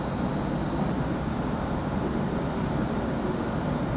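Steady low background rumble of the room, with a few faint scratchy strokes of a marker being drawn across a whiteboard.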